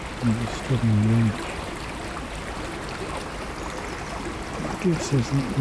Contención Island Day 1 inner northeast - Walking to the sounds of Contención Island: Day 1 Tuesday January 5th
The Drive Moorfield Lodore Road
In the Little Dene
down by the stream
which is very full after the recent storm
The grid at the entrance to the culvert is clogged
the water drops about a foot
through the trapped accumulated vegetation and detritus
A tree has been taken down
and cut into trunk size roundels